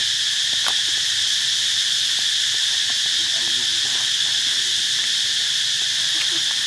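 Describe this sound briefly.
Steady chorus of insects, a high even hum.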